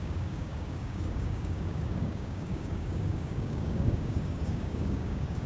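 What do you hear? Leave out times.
Heavy rain falling steadily.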